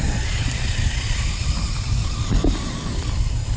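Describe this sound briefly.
Axial Capra RC rock crawler driving over gravel and through dry brush: rustling and crunching with about a dozen short, sharp snaps and clicks, over a steady low rumble.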